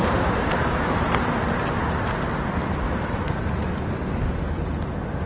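Car passing close by on the road. Its tyre and engine noise swell at the start, then slowly fade.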